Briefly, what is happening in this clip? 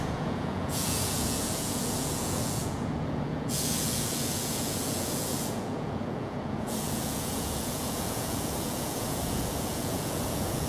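Steady outdoor background noise with a low engine-like hum of distant traffic, and a high hiss over it that cuts out briefly several times.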